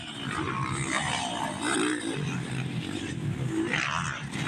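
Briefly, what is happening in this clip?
Motocross dirt bike engines running and revving hard around the track, rising and falling as the bikes pass, mixed with spectators' voices.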